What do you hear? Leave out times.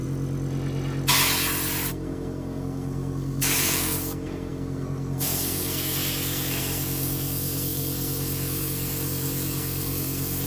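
Airbrush spraying paint.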